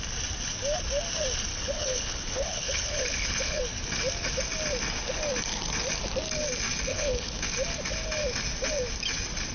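A bird repeating short, low hooting notes, roughly two a second, in a series that stops a little before the end. A steady high hiss runs underneath.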